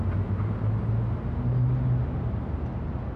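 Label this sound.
traffic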